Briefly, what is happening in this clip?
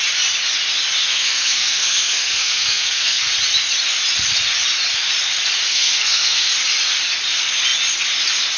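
A large flock of migrating birds calling all at once: a dense, unbroken chatter of countless high voices that blends into a steady hiss-like wash.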